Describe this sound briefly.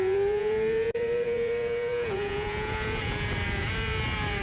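Onboard sound of a 600-class racing motorcycle's engine at full racing pace, with wind rushing past.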